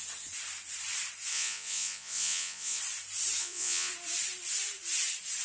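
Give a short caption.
A calf feeding from a bowl.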